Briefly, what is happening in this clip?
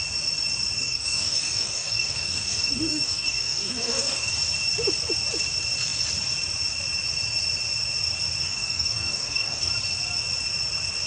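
Insects droning steadily at a high pitch, over a low rumble.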